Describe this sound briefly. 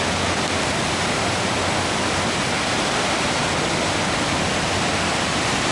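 The Winooski River in flood stage rushing steadily: fast, muddy high water churning over rocks, an even noise with no breaks.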